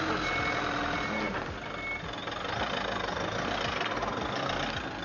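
Mitsubishi Fuso Canter dump truck's 4P10 four-cylinder diesel running as the truck manoeuvres, with its reversing alarm beeping in short, evenly spaced tones that stop a little over one and a half seconds in.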